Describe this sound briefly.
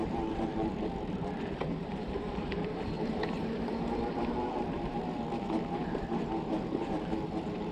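Mountain bike rolling over a dirt trail: a steady hum that rises and falls in pitch with the bike's speed, with rolling noise and wind on the microphone.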